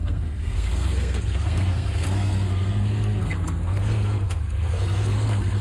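1961 Ford F-250's engine running as the truck drives, heard from inside the cab, with its pitch rising a little about two seconds in. A few sharp knocks come through it.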